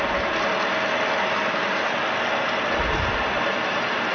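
Startrite H250A horizontal metal-cutting bandsaw running steadily just after being switched on: an even machine noise with a steady tone.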